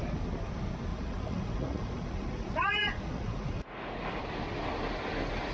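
A cat meows once about two and a half seconds in, a short call that rises and falls in pitch, over steady background noise.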